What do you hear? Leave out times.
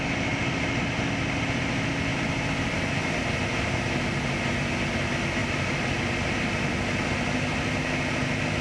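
Cabin noise of a Piper PA-28 Archer in flight: its four-cylinder Lycoming O-360 engine and propeller run with a steady drone under the rush of air over the airframe, during a descent on approach.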